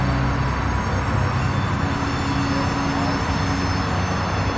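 Freight train rolling past at a distance: a steady rumble of cars going by over a low engine drone, with a faint high steady whine above it.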